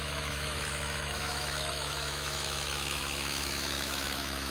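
Tractor diesel engine running steadily at a constant engine speed.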